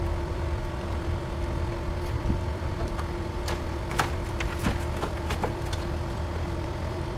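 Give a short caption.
A steady motor hum runs throughout, with scattered knocks and taps.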